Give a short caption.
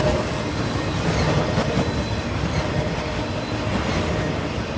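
Intermodal freight train of truck trailers on flatcars passing, played in reverse.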